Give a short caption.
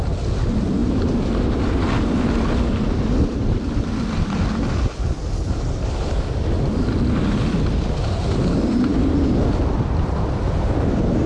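Wind buffeting the microphone of a camera carried by a skier going downhill, with skis scraping and hissing over groomed snow.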